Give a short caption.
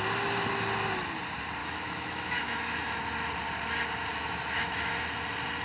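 Hyundai wheeled excavator's diesel engine running steadily as it digs and loads soil.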